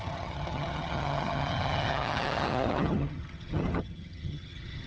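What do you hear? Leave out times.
Riding a bicycle: wind buffeting the microphone and the rumble of rolling over the path, with a faint steady whine throughout.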